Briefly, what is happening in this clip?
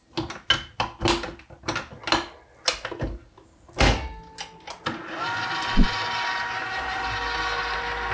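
Clicks and knocks as ingredients go into the stainless bowl of a KitchenAid Classic stand mixer.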